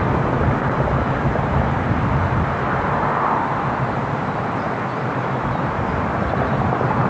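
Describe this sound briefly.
Electric multiple unit running into the station: a steady rumble of the train on the track.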